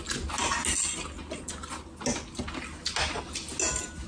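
Forks clinking and tapping against plates: a handful of light, separate clicks.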